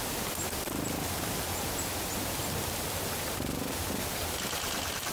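Steady outdoor hiss of wind, with faint short high chirps from small songbirds. Two brief low-pitched sounds come about a second and three and a half seconds in, and a quick run of sharp high notes near the end.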